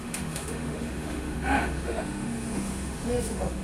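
Brief, quiet voices over a steady low rumble in the room.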